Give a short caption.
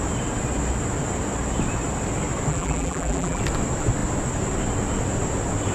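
Summer insects trilling in a steady, unbroken high-pitched chorus, with a few faint short chirps lower down.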